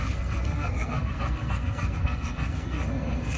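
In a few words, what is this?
dog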